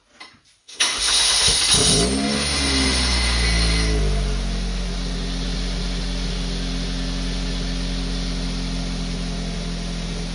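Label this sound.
car engine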